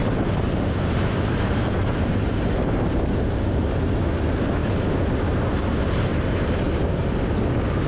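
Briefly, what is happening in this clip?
Wind rushing over the camera microphone on a moving motorcycle, with the bike's engine and road noise running steadily underneath.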